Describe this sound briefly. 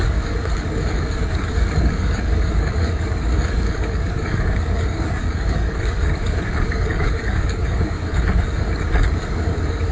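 IMT 539 tractor's three-cylinder diesel engine running steadily.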